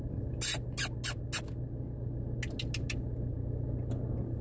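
A car moving slowly, with a steady low engine and road hum heard inside the cabin. Two runs of sharp clicks cut across it: about four, a third of a second apart, in the first two seconds, then about five quicker ones around three seconds in.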